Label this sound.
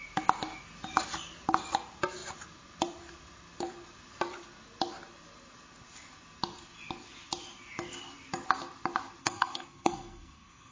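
kitchen utensils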